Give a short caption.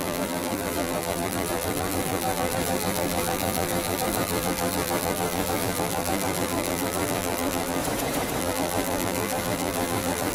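Vamatex P1001 rapier loom with dobby shedding running, a steady, loud, fast mechanical clatter of the weaving cycle.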